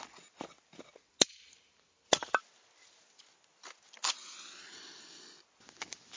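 Dry soil being scraped and scooped by hand, then split firewood knocking as pieces are dropped into the pit, with sharp wooden knocks about one, two and four seconds in. A steady hiss for about a second follows, then light crackling as the paper kindling catches.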